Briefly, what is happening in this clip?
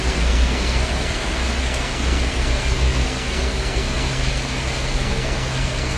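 Steady rain falling on a wet street, over the low hum of vehicles driving through the water.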